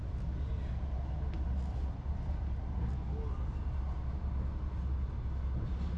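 Suburban electric train running, heard from inside the carriage: a steady, heavy low rumble from the running gear and rails.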